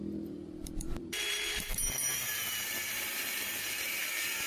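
A few sharp metal knocks as the clamp is set, then an angle grinder starts about a second in and runs steadily with a high whine, cutting steel.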